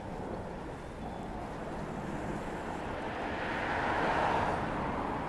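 A road vehicle passing a bicycle on the street: its rushing noise swells to a peak about four seconds in and then fades.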